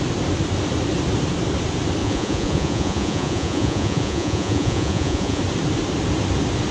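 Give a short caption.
Steady rushing of flowing water, an even roar with no breaks.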